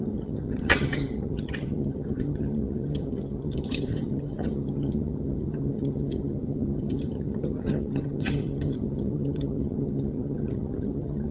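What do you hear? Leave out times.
Close-up chewing of boiled seafood, with scattered sharp cracks and snaps as crab shells are broken and picked apart by hand.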